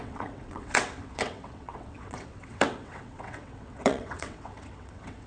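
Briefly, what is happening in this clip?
Border collie chewing a duck-neck bone treat, with irregular sharp crunches as its teeth crack the bone.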